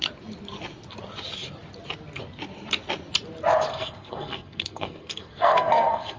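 Close-up eating by hand: rice and fish curry mixed on a plate and pushed into the mouth, with many sharp wet smacking and chewing clicks. Louder short mid-pitched bursts come about three and a half and about five and a half seconds in.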